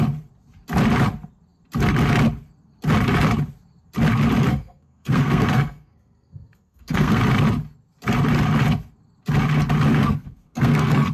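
Food processor pulsed about a dozen times, roughly once a second with a short break midway, each pulse a brief burst of motor and spinning blades. The blades are cutting frozen butter into flour for pie crust.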